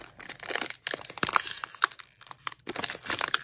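Foil wrapper of a trading-card booster pack crinkling and crackling in the fingers as it is pulled at to tear it open, a dense run of irregular sharp crackles. The wrapper is hard to open.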